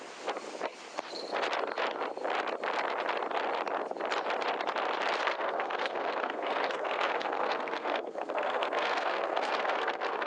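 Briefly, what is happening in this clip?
Strong wind buffeting the microphone, with waves breaking on a rocky shore.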